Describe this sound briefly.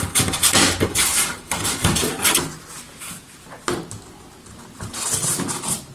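Handling noise from fitting a petal onto the hub of a garden wind spinner.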